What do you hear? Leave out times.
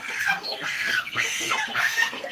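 A flock of chickens clucking and calling continuously, many short calls overlapping.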